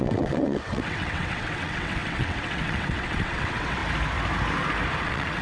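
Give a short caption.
Steady engine noise from idling emergency vehicles and a hovering helicopter, heard in several cut-together shots.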